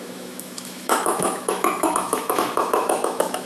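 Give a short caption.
Rapid clicking and tapping of Shetland sheepdog puppies' claws on a hard tiled floor as they scamper about.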